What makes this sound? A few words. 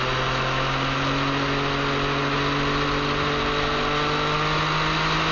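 motorcycle engine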